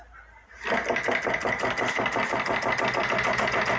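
Homemade tin-can Stirling engine starting after a hand spin of its flywheel: near silence, then about a second in it begins running with a rapid, even clatter of its can-and-wire crank and linkage. It has only just caught and is still warming up and gathering speed.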